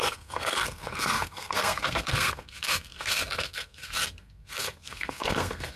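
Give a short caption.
Coffee-dyed craft paper being cut and torn to size: a long run of short, rasping paper strokes.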